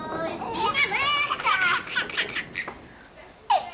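A baby's high-pitched squeals and giggles, several in the first two and a half seconds, then a quieter pause before one short sound near the end.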